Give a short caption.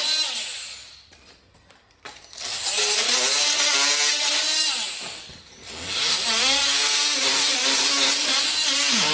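A shop vacuum runs steadily, sucking up dust from a stone floor.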